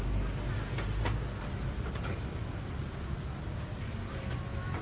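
Steady low rumble of road traffic, with a few light clicks and knocks of a spoon and knife on a wooden board as a martabak manis is spread with butter and cut.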